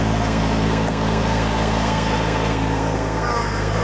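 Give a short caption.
Shibaura N844 four-cylinder diesel of a New Holland Boomer 3040 compact tractor running steadily.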